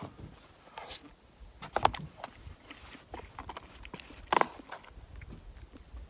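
A long-handled spoon stirring food inside a foil-lined freeze-dried meal pouch: faint, scattered crinkles and scrapes, with sharper crinkles about two seconds in and again a little after four and a half seconds.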